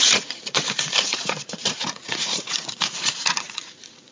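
Folded paper log sheets handled and flipped through by hand: a quick run of paper rustles and flicks that dies away near the end.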